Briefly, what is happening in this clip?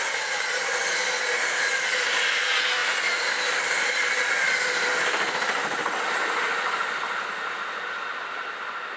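New Jersey Transit Arrow electric multiple-unit train passing at speed.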